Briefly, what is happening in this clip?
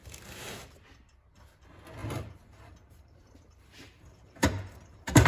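Handling noise from a 1964–66 Thunderbird rear quarter-window assembly, its metal box and regulator being shifted and turned on a workbench: scattered knocks and scrapes.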